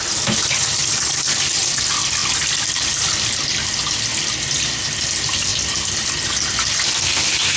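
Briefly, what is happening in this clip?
Water running and splashing onto a person's shoulders and hair in a tiled bathtub.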